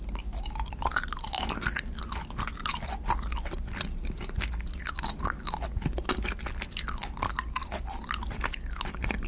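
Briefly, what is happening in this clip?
Close-miked eating sounds. First come crunchy bites and chewing on a sugar-coated jelly lollipop.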